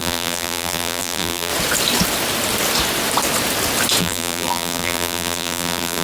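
Steady light rain, with individual drops ticking close by at irregular moments; one drop is sharper about three and a half seconds in.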